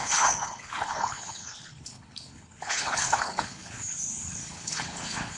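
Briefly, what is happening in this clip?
Macaques splashing and scrambling through shallow muddy water, in three bursts of sloshing splashes with short quieter gaps between.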